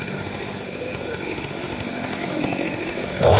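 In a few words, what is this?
chainsaw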